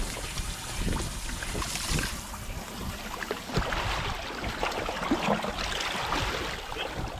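Wind gusting on the microphone over choppy lake water lapping against a bass boat's hull, with a few small knocks.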